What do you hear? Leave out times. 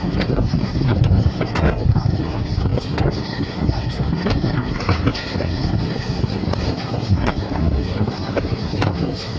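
Passenger train coach running along the track, heard from its open doorway: a steady rumble and rush of steel wheels on the rails.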